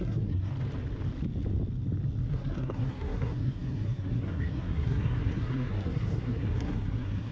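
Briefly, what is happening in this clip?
Wind buffeting the camera microphone and mountain bike tyres rolling over a dirt trail on a fast descent, a steady rushing noise heaviest in the low end.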